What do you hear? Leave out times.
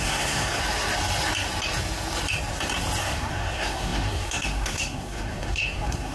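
A metal spoon stirring and scraping sautéing spinach in a stainless steel pot, with sharp clicks of spoon on metal.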